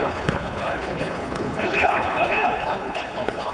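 A football being kicked, giving sharp thuds about half a second in, at about one and a half seconds and near three and a half seconds, with players shouting in between.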